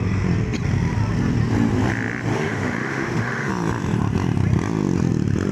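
Dirt bike engine revving hard as it accelerates and shifts around the track, its pitch climbing and dropping several times.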